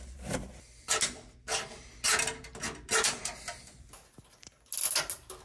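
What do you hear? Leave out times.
Handling noises from a metal dryer vent elbow and plastic zip ties: scattered clicks, taps and rubbing.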